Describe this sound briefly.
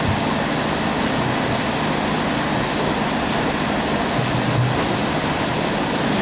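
Steady hiss of heavy rain.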